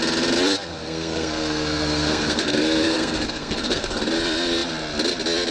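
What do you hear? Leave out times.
1998 Yamaha YZ250 two-stroke single-cylinder dirt bike engine, ridden hard: it revs up and down over and over.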